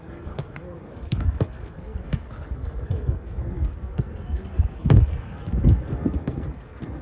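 Footballs being kicked and juggled on grass: a scatter of dull thuds of foot on ball, the loudest a little before five seconds in, with players' voices in the background.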